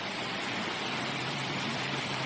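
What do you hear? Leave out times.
Vehicles driving through deep water.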